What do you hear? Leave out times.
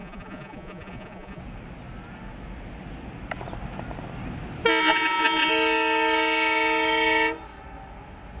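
An approaching ALCO diesel locomotive's engine rumbles low.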